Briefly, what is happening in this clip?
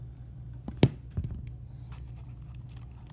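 Small clicks and taps of hands working at an RC car's steering servo horn.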